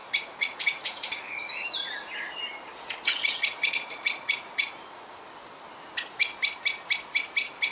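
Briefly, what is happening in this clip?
A songbird singing.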